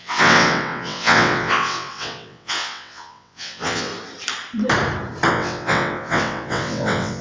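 Table tennis rally: a celluloid ball striking paddles and the table as sharp clicks, a few scattered hits at first, then a steady exchange of about two to three hits a second from about three and a half seconds in.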